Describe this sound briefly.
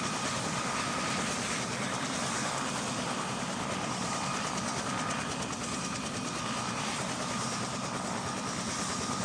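Steady engine rumble with a faint, steady high whine running over it; no siren is sounding.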